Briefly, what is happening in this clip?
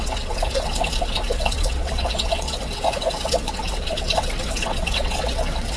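Steady running, trickling water, unbroken, with many small crackles through it.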